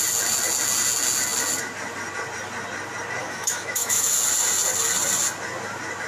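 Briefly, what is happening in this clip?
A manual metal-turning lathe running with a steady motor and gearbox hum while a part is turned.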